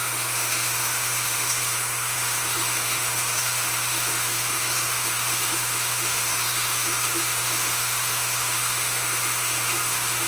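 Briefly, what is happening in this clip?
Water tap running steadily into a sink.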